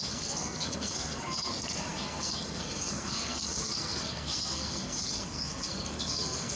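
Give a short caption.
Outdoor background.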